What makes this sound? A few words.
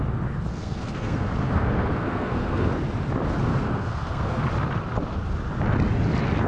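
wind noise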